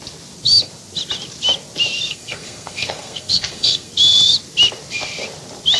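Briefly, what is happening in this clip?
Footsteps of two people walking on a paved street, heard as faint, regular clicks.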